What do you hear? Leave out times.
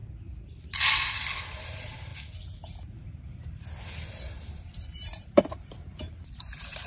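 Water pouring and trickling in a series of separate splashy bursts.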